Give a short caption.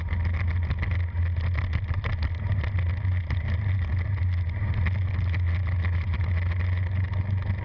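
Onboard sound of a Suzuki SV650's V-twin engine running at speed under a constant rush of wind. It is a steady, loud drone whose pitch drifts slightly up and down.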